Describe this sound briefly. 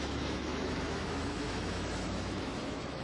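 Diesel lorries driving past close by in convoy: a steady low engine drone with tyre and road noise.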